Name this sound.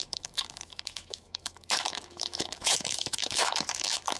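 card pack wrapper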